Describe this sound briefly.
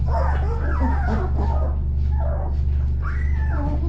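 Thirteen-day-old Shepsky puppies whimpering and crying.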